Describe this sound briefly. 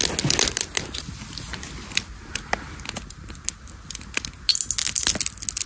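Wood fire crackling and popping in a small brick stove, with irregular sharp clicks.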